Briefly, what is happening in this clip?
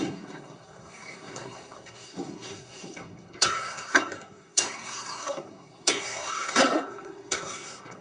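A spatula clinking and scraping against a metal kadai as a fish curry is stirred.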